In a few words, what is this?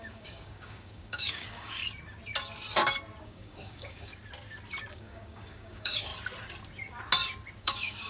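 cooking curry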